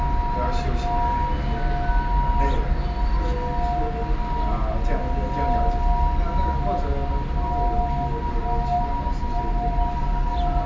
Zhuwei Station, New Taipei City - In subway stations
Danshui District, New Taipei City, Taiwan, 8 November